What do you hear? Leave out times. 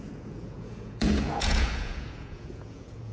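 An interior door being worked by its metal lever handle.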